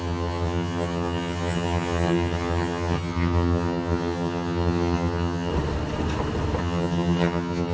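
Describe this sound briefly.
Heavy earthmoving machinery's diesel engine running steadily.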